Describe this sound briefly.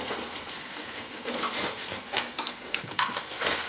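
Empty cardboard tubes rustling and knocking together in a plastic box as a Dalmatian roots through them with its nose, with irregular sharp clacks.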